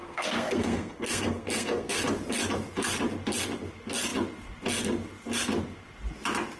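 Hand ratchet on a socket extension clicking through repeated short swings, about two strokes a second, as a fastener is tightened.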